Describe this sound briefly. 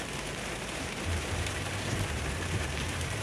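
Steady rain falling on a car's windshield and body, heard from inside the cabin, with a low steady hum from the car's engine underneath.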